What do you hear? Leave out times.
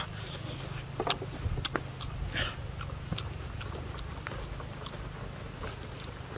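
A machete working into the flesh of a halved ripe jackfruit.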